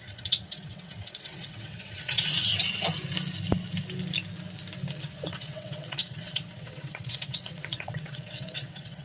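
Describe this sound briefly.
Watermelon wedge frying in hot oil in a pan.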